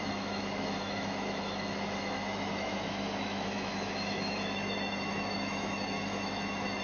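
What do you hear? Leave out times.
Candy washing machine drum spinning up into a 1400 rpm spin cycle.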